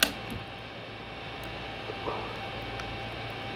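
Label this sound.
spatula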